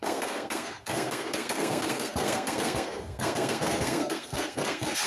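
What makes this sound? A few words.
fireworks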